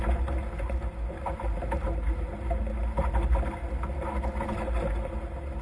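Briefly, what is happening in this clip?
Nacra F18 catamaran sailing fast: water rushing and spraying along the hulls, with wind buffeting the microphone as a steady low rumble.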